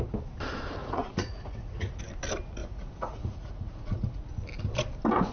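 Scattered light clicks, taps and rubbing as a metal pull-chain lamp socket is handled and worked at on a wooden workbench. The loudest knocks come near the end.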